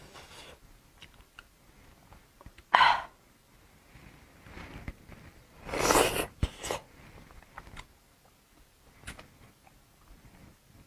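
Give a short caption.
Close-miked eating of braised pork trotters: small wet clicks of meat and skin being pulled apart and chewed.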